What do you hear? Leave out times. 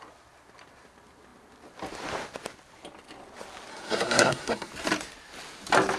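Irregular clicks, knocks and scraping rattles of Freightliner FLD dash panels being handled and fitted into place.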